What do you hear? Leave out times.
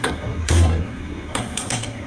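Clicks from a gas hob burner being lit.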